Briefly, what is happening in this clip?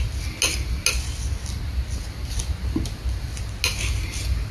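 Metal palette knife mixing thick acrylic paint.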